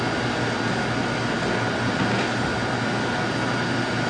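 Steady low hum with an even hiss over it, unchanging throughout, with no distinct knocks or other events.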